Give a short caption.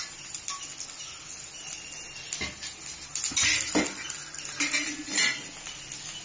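Metal utensils clink and knock against steel cookware, about seven separate strikes, some with a short ringing tone. Under them is a faint steady sizzle of adai batter cooking on a hot tawa.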